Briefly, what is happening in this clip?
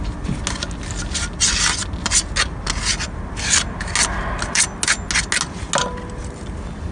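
Pliers and a steel pick clicking and scraping against the metal wheel hub of an Isuzu FS truck: a run of sharp, irregular clicks.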